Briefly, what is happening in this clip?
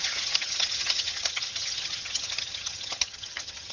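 Hot oil sizzling in a wok with chopped garlic frying.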